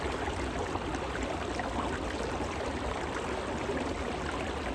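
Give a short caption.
Shallow stream running over rocks between shelves of ice and snow, a steady splashing trickle.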